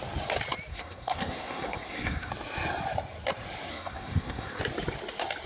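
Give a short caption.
Skateboard's wheels rolling on smooth concrete through a skatepark bowl: a low rumble that swells and fades as the board carves over the humps.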